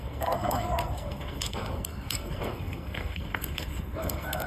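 Chickens clucking, and a rooster starting a long, slowly falling crow near the end. Two sharp clicks come in the middle.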